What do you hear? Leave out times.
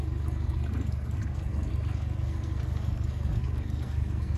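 Yamaha four-stroke 40 hp outboard motor idling steadily, a low even hum.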